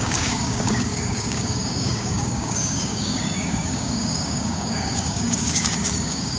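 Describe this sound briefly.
Outdoor ambience: a steady high-pitched insect drone over a low steady rumble, with scattered faint short chirps throughout and a couple of light clicks.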